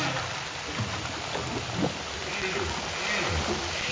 Baleines à bosse enregistrées à l'hydrophone DPA au large de saint Paul de la réunion
4 August 2010, ~20:00